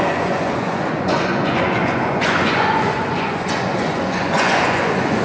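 Ice hockey game sounds on the rink: a steady din with sudden knocks and thumps from the play, about one and a half, nearly two and a half and four and a half seconds in.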